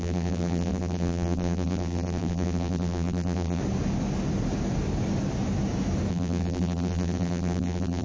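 Airbus A320 cabin noise on the approach to landing: the steady rush of the engines and the airflow, with a constant low hum. A deeper hum joins in near the end.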